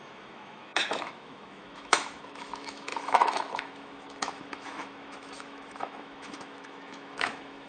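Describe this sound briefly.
Irregular clicks and taps from a small plastic flip mobile phone being handled.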